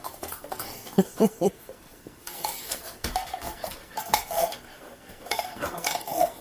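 A metal spoon scraping and clinking against a can and a plate as wet dog food is scooped out, in irregular clicks and scrapes.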